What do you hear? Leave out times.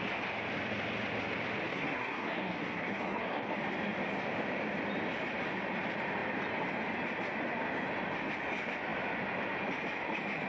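Freight cars of a Union Pacific mixed freight train rolling past close by: a loud, steady noise of steel wheels running on the rails.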